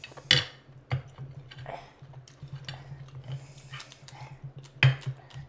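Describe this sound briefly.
Mukbang eating with bare hands: wet squishing of fingers working rice and curry on plates, with chewing and lip-smacking. A few sharp clinks of tableware stand out.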